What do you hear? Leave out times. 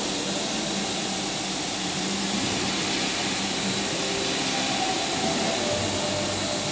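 Xinjie vertical automatic stone profile machine running with a slab being conveyed through its grinding heads: a steady mechanical whir and hiss, with low hum tones that shift in pitch.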